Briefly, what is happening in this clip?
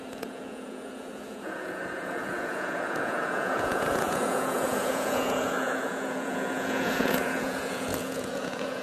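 Ultenic D5s Pro robot vacuum running on thick carpet: a steady motor hum under a whirring brush and suction noise.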